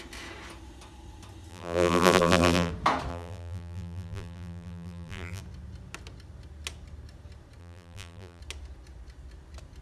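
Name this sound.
oven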